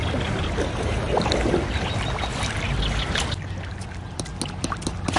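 Water sloshing and lapping around golden retrievers swimming and wading in shallow water, with a run of small splashes in the second half.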